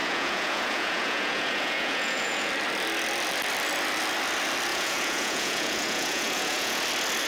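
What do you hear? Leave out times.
A pack of small-engine racing karts running at speed around an indoor track, many engines blending into one loud, steady drone that echoes through the hall.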